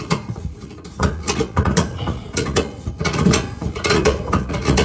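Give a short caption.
Pliers clicking and scraping on a nut and the metal mounting bracket of a new oven igniter as it is tightened: a run of irregular metallic clicks and rattles.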